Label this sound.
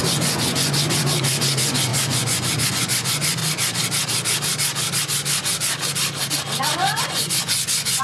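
sandpaper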